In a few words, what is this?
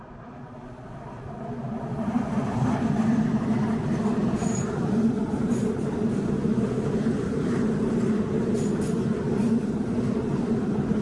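train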